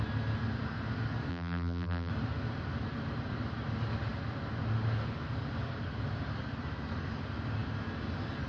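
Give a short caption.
A steady low machine hum, like an engine running, swelling a little now and then.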